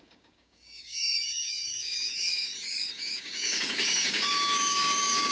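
A crowd of bats squeaking: dense high chirps that begin about half a second in, as a train's clickety-clack fades out, and build in loudness. A steady high tone joins near the end.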